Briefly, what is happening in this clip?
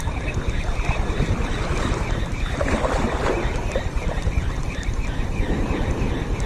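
Wind buffeting the microphone as a steady, fluttering rumble, with faint water and rustling sounds over it.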